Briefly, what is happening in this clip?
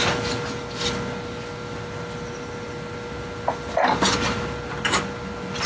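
Intermittent rustling and rubbing handling noises in a few short spells, with a faint steady hum underneath.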